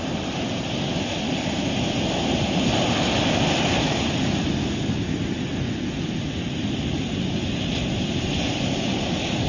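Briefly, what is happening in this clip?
Sea waves breaking and washing up a sandy beach.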